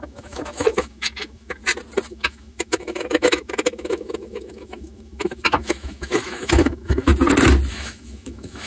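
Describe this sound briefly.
A T20 Torx screwdriver driving the screws of a plastic base back into place: small scratchy clicks and ticks of the bit and screws.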